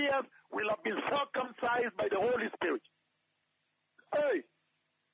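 Speech only: a man talking for about three and a half seconds, then a pause broken by one short word about four and a half seconds in.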